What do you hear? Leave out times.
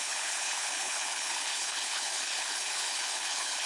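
Small garden waterfall: a thin sheet of water pouring over a stone ledge and splashing onto rocks into a shallow pool, a steady, even rush of falling water.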